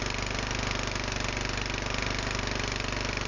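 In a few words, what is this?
lawn tractor engine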